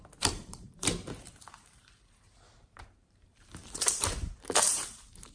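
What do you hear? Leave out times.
Hands squeezing and stretching a large lump of slime.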